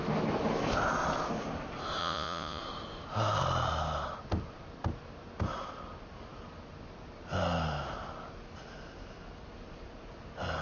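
A man gasping and breathing heavily, each breath out carrying a short falling groan, about every three to four seconds. Three sharp clicks come in quick succession around the middle.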